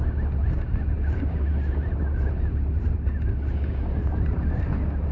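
Steady low rumble of wind and boat noise on open water, with a faint high warbling sound running through it.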